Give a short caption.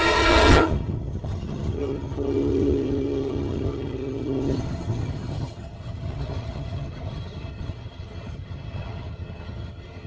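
Horn of a Long Island Rail Road bi-level push-pull train's cab car sounding two blasts as the train approaches.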